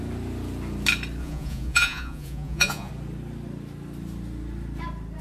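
Three sharp clinks about a second apart as a ceramic bowl knocks against the rim of a metal cooking pot while its contents are tipped in, over a steady low rumble from the boiling pot. The sound cuts off suddenly near the end.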